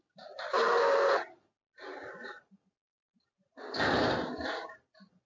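A person breathing out heavily close to the microphone: a loud breath about half a second in, a fainter one just after, and another heavy breath about three and a half seconds in.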